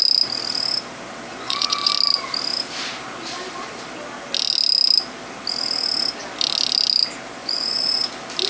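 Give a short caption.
Poison dart frog calling.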